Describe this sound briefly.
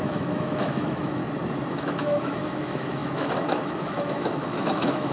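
JCB JS200 LC crawler excavator working with a log grapple: diesel engine and hydraulics running steadily with a thin steady whine, and scattered knocks of wood and steel.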